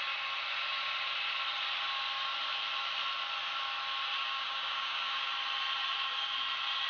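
HO-scale model coal train running on the layout: a steady whirring rush with a few steady whining tones.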